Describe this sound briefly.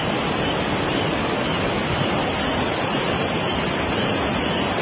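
Flash-flood torrent of muddy water rushing down a street, a steady rushing noise with no let-up.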